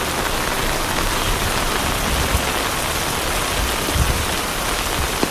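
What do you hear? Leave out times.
Steady rain falling, an even, dense patter of drops with no break.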